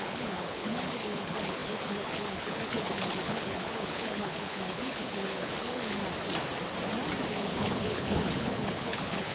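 Steady rain sound with scattered faint drop ticks, masking a faint low voice whose pitch slowly wavers underneath: affirmations buried under a rain track.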